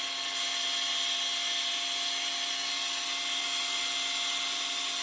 Sound effects > Objects / House appliances
TOOLPowr-Samsung Galaxy Smartphone, CU Circular Saw, Start, Run, Stop Nicholas Judy TDC
A circular saw starting, running and stopping.